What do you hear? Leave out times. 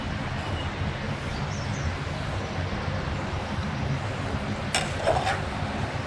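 Metal spatula tapping and scraping against a frying pan and a tin plate as fried tomato slices are lifted across.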